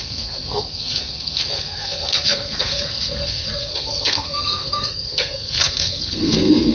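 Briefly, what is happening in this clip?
Young goats pulling at and chewing a bunch of fresh leafy branches: scattered clicks and crunches of leaves and stems.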